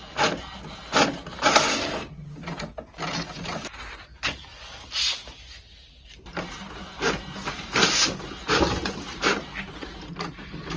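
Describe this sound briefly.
Epson inkjet printer printing on kraft cardstock: the print head passes back and forth and the paper feed clicks, in bursts with short pauses.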